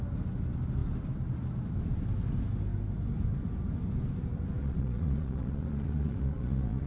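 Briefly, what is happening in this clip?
Steady low rumble of a bus's engine and road noise heard from inside the cabin, with a faint whine that rises and falls as it drives along.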